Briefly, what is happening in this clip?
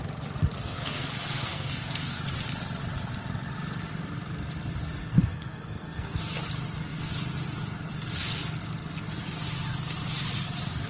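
Legs and probe poles swishing through tall wet grass over a steady low hum.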